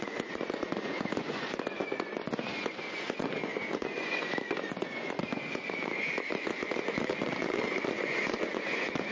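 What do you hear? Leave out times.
Fireworks display: dense crackling and popping of bursting shells.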